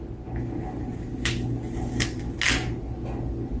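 Masking tape being peeled off watercolour paper in three short crackling pulls, the last one the loudest.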